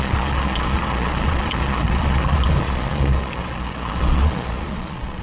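Diesel engines of a Mahindra SX90 backhoe loader and a loaded dump truck running steadily. A few sharp metallic clicks come around one and a half and two and a half seconds in, and there is a brief louder surge about three and a half seconds in.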